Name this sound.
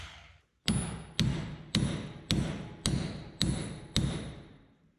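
electric drill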